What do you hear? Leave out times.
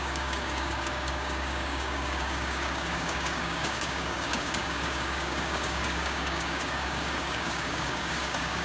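A miniature park train running along its track: a steady engine drone with a strong low hum.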